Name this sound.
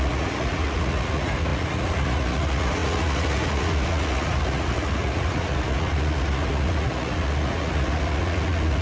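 room noise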